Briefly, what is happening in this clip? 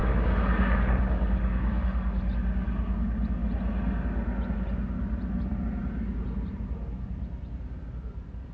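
Low engine rumble with a steady hum underneath.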